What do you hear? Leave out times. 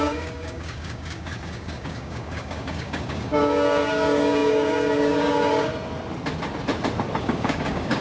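WDM3A diesel locomotive's multi-tone horn sounding two long blasts.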